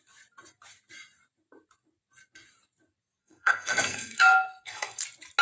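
Steel ladle clanking against an aluminium pressure cooker while stirring a curry: three ringing metallic knocks starting a little past halfway, after a few faint light taps.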